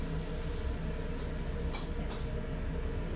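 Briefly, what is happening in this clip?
Steady roar of a commercial kitchen's range hood fan and gas wok burner, with a metal spatula and ladle knocking and scraping in the wok as noodles are stir-fried.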